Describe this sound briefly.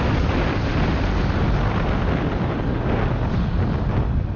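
Yamaha R15 V3's 155 cc single-cylinder engine and a heavy rush of wind over the microphone at highway speed.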